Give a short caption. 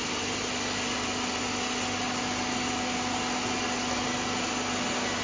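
Robot vacuum cleaner running, a steady hum and hiss with a held low tone.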